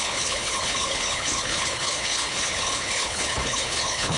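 Wire whisk stirring a thin ube, milk and cream mixture in a stainless steel pan, with a steady run of soft swishing strokes against the pan.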